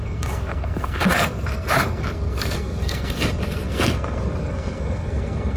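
Snow shovel scraping and scooping through light, powdery snow in a few separate strokes, the two loudest about a second and a half and two seconds in, a softer one about four seconds in.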